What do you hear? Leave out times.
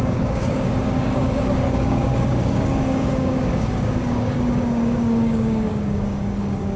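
Volvo B7TL double-decker bus on the move, heard from the upper deck: its diesel engine and loud engine cooling fan give a steady, hoover-like droning whine.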